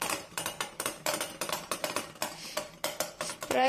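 Beyblade Burst spinning tops clattering against each other and the plastic bowl: rapid, irregular clicks and clacks. About three and a half seconds in, a child's held voice starts and is louder than the clicking.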